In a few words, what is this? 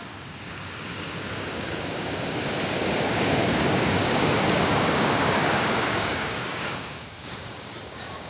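wind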